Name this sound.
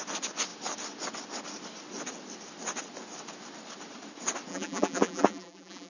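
touchscreen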